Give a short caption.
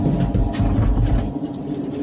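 Irregular scraping, knocking and rustling close to the microphone as a caver crawls over rock through a tight passage.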